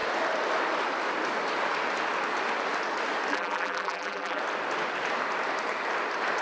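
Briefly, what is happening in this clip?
Church congregation applauding steadily.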